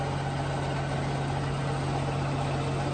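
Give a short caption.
Fiber-opening machine with its conveyor feed running with a steady low hum.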